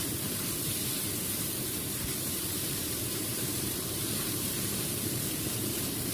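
Chicken wings sizzling in hot oil in a wok as they are stir-fried with lemongrass and ginger until golden: a steady hiss.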